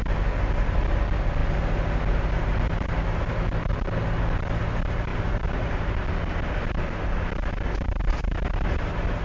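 International DT466 diesel engine of a 2000 Blue Bird school bus running steadily at highway cruise in sixth gear, heard from inside the cab together with steady road and tyre noise.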